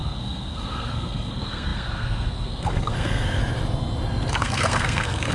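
Largemouth bass released back into the pond at the bank: water splashing and sloshing, mostly near the end, over a steady low rumble.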